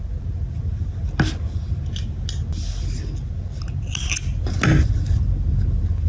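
Small scissors snipping yarn: two sharp clicks of the blades between four and five seconds in, the second the louder, with a single click about one and a half seconds in. Faint rustling of yarn and hands runs under it.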